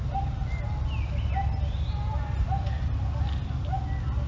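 Short animal calls repeating about twice a second, with a few higher gliding chirps, over a steady low rumble.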